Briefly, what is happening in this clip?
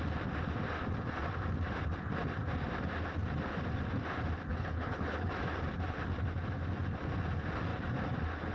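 Motorcycle cruising at freeway speed: a steady low rumble of engine and road noise under constant wind noise on the microphone.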